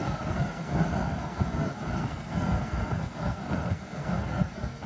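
Homemade 1/2-inch Frosty tee propane venturi burner burning open, a steady rumble of combustion with a light hiss of gas and air, its air choke set to let a little less air through.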